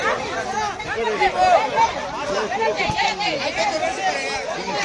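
Several people talking over one another, with overlapping voices throughout and no clear single speaker.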